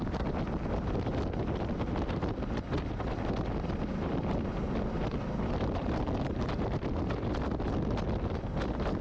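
Steady, loud wind rush on the microphone of a moving motorcycle, with the engine and road noise underneath.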